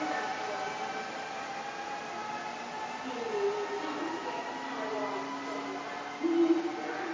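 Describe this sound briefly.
Electric trains in an underground station.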